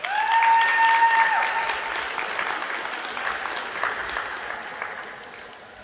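Applause from a small crowd in an ice arena, swelling quickly and then dying away over about five seconds. A single held note rings out over it for about a second near the start.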